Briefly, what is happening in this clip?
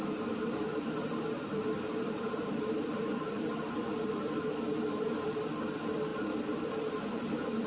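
Steady, even room hum with no distinct events, the kind of constant background noise a running fan or air-conditioning unit leaves in a small room.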